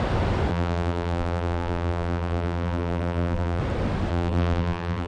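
Steady low rumble and hiss of wind buffeting the microphone, with the noise of the four-wheel drive moving along the beach sand.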